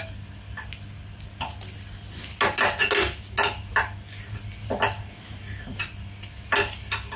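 Metal spanner clicking and clinking against the carburetor mounting bolt of a Briggs and Stratton 10 hp engine as the bolt is slowly undone. The clicks are sharp and come at uneven intervals, with the loudest cluster about two and a half seconds in.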